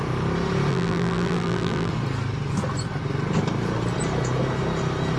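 Off-road buggy's engine running steadily as it drives along.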